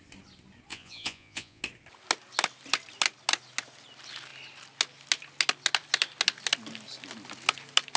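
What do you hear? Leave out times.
Pomegranates being broken open and their halves struck with a plastic scoop to knock the seeds out.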